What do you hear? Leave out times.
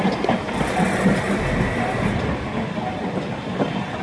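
A steam-hauled train of passenger coaches passing close by, the wheels clicking over the rail joints, with the locomotive working hard at its head farther off.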